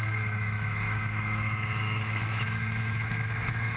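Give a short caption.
RC model Cessna's motor and propeller running steadily, heard from a camera aboard the plane.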